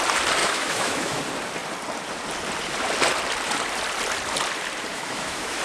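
Small waves washing and splashing against a rocky shoreline: a steady hiss of moving water, with a sharper splash about three seconds in.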